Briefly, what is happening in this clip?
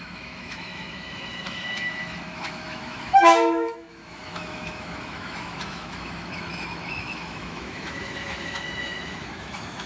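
Metro-North electric multiple-unit commuter train rolling past.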